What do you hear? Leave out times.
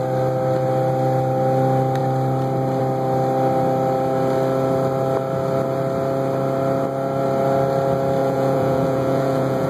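A 260 hp V8 boat engine running at speed under way.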